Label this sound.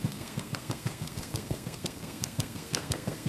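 toy tapping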